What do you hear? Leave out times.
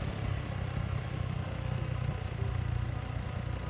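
Motorcycle engine running steadily on the move, with a steady low rumble of wind on the microphone.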